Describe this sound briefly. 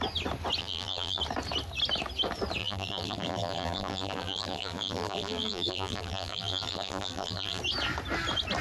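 A brood of chicks peeping continuously in many short, high chirps, with small pecking taps on a plastic basin as they eat crumbled feed.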